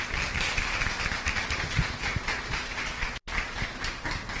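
Audience applauding, a dense patter of hand claps that thins out near the end.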